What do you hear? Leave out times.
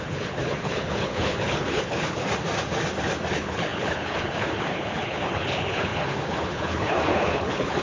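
Freight train cars (covered hoppers and tank cars) rolling past at track speed, their steel wheels clattering over the rail joints in a fast, even rhythm.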